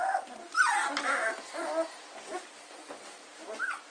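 Fourteen-day-old German shorthaired pointer puppies whimpering and squealing: a run of short high calls in the first couple of seconds, loudest about a second in, then a single short squeak near the end.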